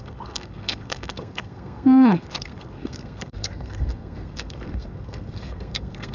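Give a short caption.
People eating with their hands: scattered smacks, clicks and crunches of biting and chewing, with a few short falling vocal sounds of appreciation.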